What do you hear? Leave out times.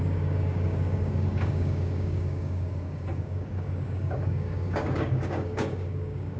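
Hitachi Zaxis 210F amphibious excavator's diesel engine running steadily under work, with a higher whine that comes and goes.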